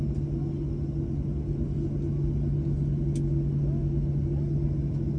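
Steady cabin noise inside a Boeing 737 taxiing after landing: a low rumble under a constant two-note hum. A single short click sounds about three seconds in.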